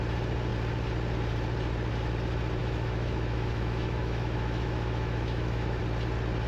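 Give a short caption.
Massey Ferguson 178 tractor's diesel engine running steadily while driving a New Holland 317 hay baler.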